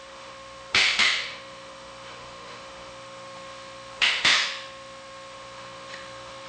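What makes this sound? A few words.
swish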